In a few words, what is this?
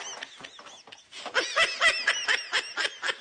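laughter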